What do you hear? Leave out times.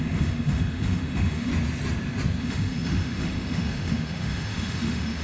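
Loaded coal train of hopper cars rolling past at close range: a steady rumble of wheels on rail.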